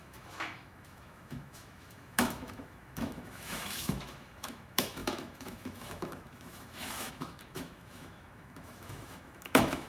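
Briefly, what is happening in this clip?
Large cardboard box being handled and turned over on a workbench: scattered knocks and scrapes as the seal tape is cut and pulled.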